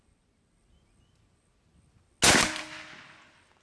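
A single shot from a .45-calibre Bushbuck 45 big-bore PCP air rifle firing a 470-grain projectile: one loud, sharp report about two and a half seconds in, with a brief ring that fades over about a second.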